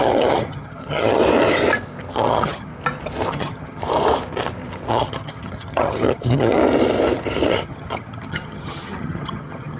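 People slurping cold soy-milk noodles (kongguksu), a run of short noisy slurps one after another that thin out in the last few seconds.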